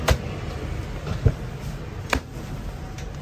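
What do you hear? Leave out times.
Minced pork wonton filling worked by rubber-gloved hands in a stainless steel bowl: soft squelching and mixing.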